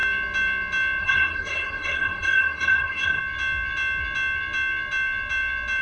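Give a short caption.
Railroad crossing warning bells ringing steadily, several bells overlapping in a rapid, even stroke while the crossing is activated.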